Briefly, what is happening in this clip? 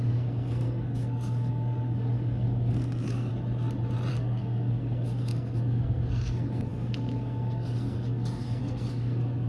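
Edge beveler shaving the edges of a leather knife sheath: short, faint scraping strokes, over a steady low hum.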